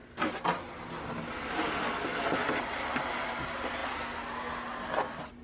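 Snow shovel blade scraping along a concrete sidewalk as it pushes snow, a steady scrape lasting about four seconds that ends with a single knock near the end.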